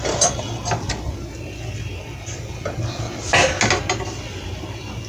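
Light clicks and taps of a metal spatula against a flat tawa griddle with a roti on it, a few scattered near the start and a short cluster of sharper clicks about three and a half seconds in.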